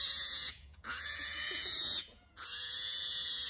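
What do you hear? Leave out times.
Piglet squealing over and over while being caught and held.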